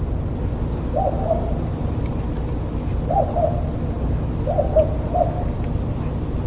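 A bird giving short, low-pitched calls about every one to two seconds, each call rising then dropping, over a steady low background noise.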